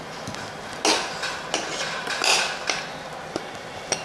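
Several sharp metal clinks and knocks from a steel ladle and a stainless steel cooking pot being handled, the loudest about two and a half seconds in.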